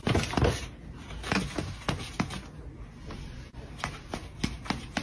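Soft, irregular clicks and scuffing rustles from a cat pawing and batting at a hand.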